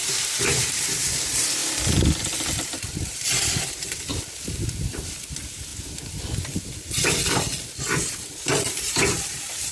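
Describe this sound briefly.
Jerk chicken sizzling on the wire grate of a charcoal barrel grill, with a steady hiss broken by scattered sharp knocks and clicks.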